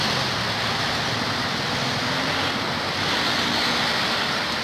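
Steady rushing outdoor background noise with a faint low hum under it and no distinct events.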